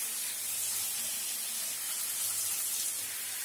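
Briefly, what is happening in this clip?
Shower head spraying water over potted orchids, a steady hiss of water falling on the leaves.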